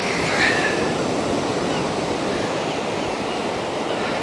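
Steady rush of sea surf breaking on the shore.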